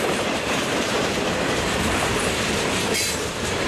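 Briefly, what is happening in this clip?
Freight cars rolling past at speed: a steady rumble with the clatter of wheels over rail joints.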